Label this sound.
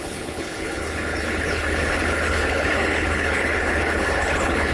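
engine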